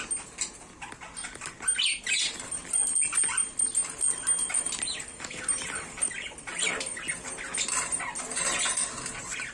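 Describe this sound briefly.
Cockatiel giving harsh, raspy calls in repeated short bursts, several clustered together at a time.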